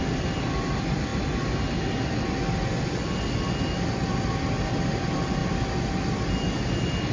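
Steady low rumble of machine-shop background noise, with a couple of faint steady whining tones running through it.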